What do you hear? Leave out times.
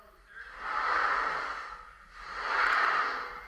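A person breathing hard and loud, close up, from the effort of hauling a heavy steel beam.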